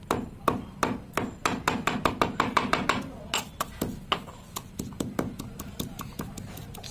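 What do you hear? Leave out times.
Pestle pounding whole dry spices and bay leaves in a green stone mortar.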